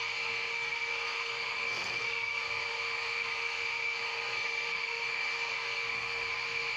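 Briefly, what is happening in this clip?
Electric Eel drum-type drain-cleaning machine running, its motor turning the cable drum as the snake cable feeds into a cast-iron sewer clean-out.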